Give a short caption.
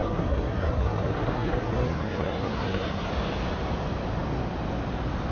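Scania R520 V8 tractor unit driving slowly past and pulling away, its V8 diesel giving a steady low engine note, over the engines of other trucks and cars queueing behind.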